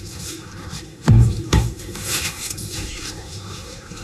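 Two dull knocks about half a second apart, a little over a second in, with faint rustling of a damp paper towel being folded by hand.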